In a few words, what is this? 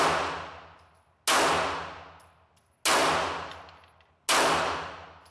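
pistol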